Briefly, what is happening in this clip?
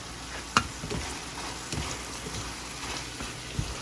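Sliced beef sizzling in a stainless steel skillet.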